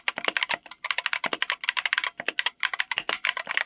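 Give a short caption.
Fast typing on a mechanical keyboard with stock Novelkeys x Kailh Cream linear switches, Maxkey SA doubleshot ABS keycaps, an FR4 plate and a Tofu60 aluminium case: a dense, continuous run of keystrokes.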